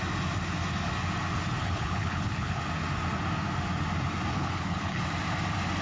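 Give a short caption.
Crawler combine harvester running as it cuts rice.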